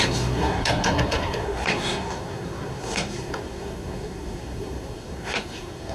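Kitchen knife cutting broccoli stems on a plastic cutting board: irregular sharp clicks as the blade goes through the stems onto the board, with a quick run of small clicks about half a second in.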